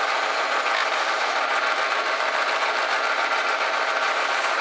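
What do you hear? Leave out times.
A few light clicks of metal handling as a brass workpiece is set in a small metal lathe's chuck.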